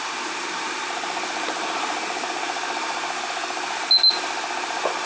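Two quick high-pitched beeps from a RunCam Split FPV/HD camera a little before the end, confirming a mode change made from its phone app, with a faint click just after. Otherwise near-silent room tone.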